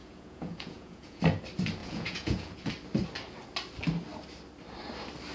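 A dog and a kitten scuffling in play on a hard floor: a string of soft thumps and taps, busiest in the middle.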